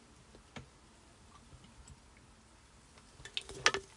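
Mostly near silence with a few faint ticks. Near the end comes a short cluster of light clicks and rustles as card is handled on a cutting mat.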